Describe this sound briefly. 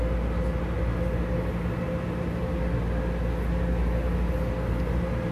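Steady interior hum of a Las Vegas Monorail car standing at a station: a constant low drone with a held mid-pitched tone over it.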